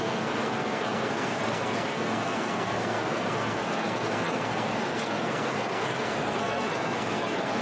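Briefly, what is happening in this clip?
Steady rushing noise inside the passenger car of a JR East E233-series commuter train, with a low steady hum underneath.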